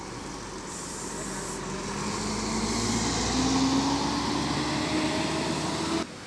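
Diesel engine of an intercity coach bus accelerating as it pulls away past, its engine note rising steadily in pitch and growing louder, then cutting off suddenly near the end.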